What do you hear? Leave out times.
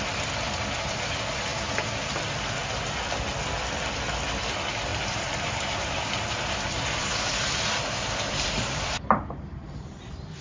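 Chopped red pepper and sucuk sizzling steadily in a frying pan.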